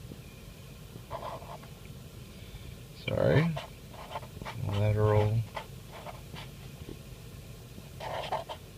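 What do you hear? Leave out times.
Sharpie felt-tip marker writing on paper, faint strokes as a word is lettered.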